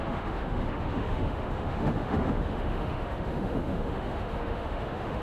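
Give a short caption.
Wind buffeting the microphone of a camera riding on a moving electric bicycle. It makes a loud, steady rushing rumble.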